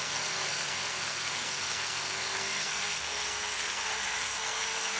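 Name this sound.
angle grinder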